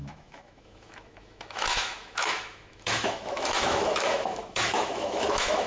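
Toy foam-dart blaster with a drum magazine firing a run of sharp shots starting about one and a half seconds in. Darts hit a stack of paper cups, which clatter as they fall.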